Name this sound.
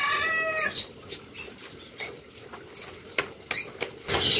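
bird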